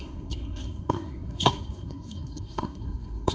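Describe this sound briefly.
A tennis rally on a hard court.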